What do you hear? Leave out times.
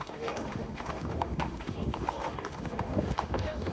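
Several horses walking on pavement, their hooves clip-clopping in an uneven, overlapping patter.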